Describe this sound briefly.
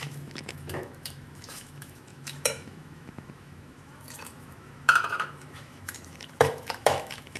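Steel spoon stirring thick semolina batter in a stainless steel bowl, with irregular sharp clinks as the spoon knocks against the bowl.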